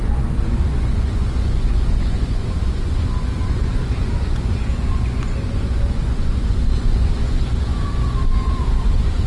klein vliegtuig trekt zweefvliegtuig
vliegtuigje in de verte trekt zweefvliegtuig
Leiden, The Netherlands, September 2011